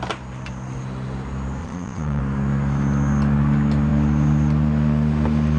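A motor vehicle's engine running nearby: a steady low hum that grows louder about two seconds in and then holds. Over it, a short high chirp repeats about once a second.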